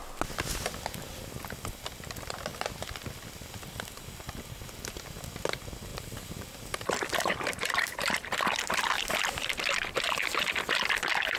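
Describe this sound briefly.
A hatchet splitting firewood.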